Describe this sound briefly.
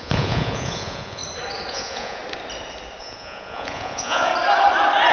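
Indoor football match on a hard sports-hall floor: repeated ball kicks and bounces, echoing in the hall, with players calling out to one another and occasional short squeaks.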